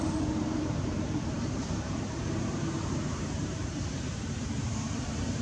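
Steady low rumble of an engine running, with a low hum whose pitch shifts partway through.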